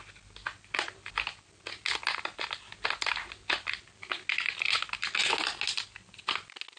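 A Fitbar snack bar's foil-lined plastic wrapper crinkles as it is handled and turned over, then crackles as it is torn open. The crackling is densest and loudest a little past the middle, then stops shortly before the end.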